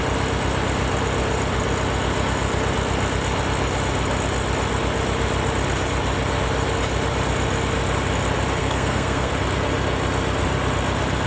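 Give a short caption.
Kubota DC-93 combine harvester's diesel engine running steadily at an even pitch as the machine crawls forward on its tracks.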